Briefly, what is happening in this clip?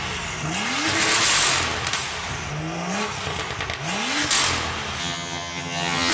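BMW F87 M2's turbocharged inline-six revved through a Fi Exhaust valved cat-back and catless downpipe.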